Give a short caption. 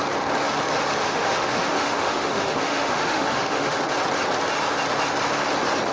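ATV engine running steadily under way.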